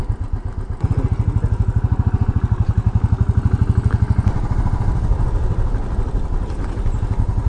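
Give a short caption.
Motorcycle engine running steadily under way.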